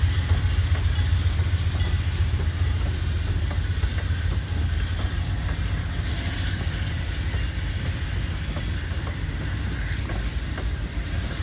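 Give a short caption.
Train cars rolling along the track: a steady rumble with wheel clatter on the rails.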